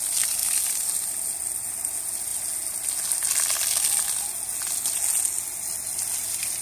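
Garden hose spraying a jet of water in a steady hiss, the stream splashing onto the alpacas' wet fleece and the grass.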